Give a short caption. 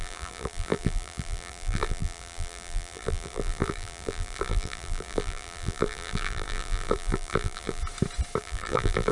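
Mountain bike clattering down a rocky trail: an irregular stream of knocks, rattles and thuds from the bike and its mounted camera jolting over stones, over a low rumble and a faint steady whine.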